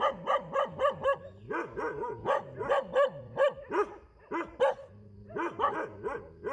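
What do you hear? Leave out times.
Dog barking in quick runs of short, loud barks.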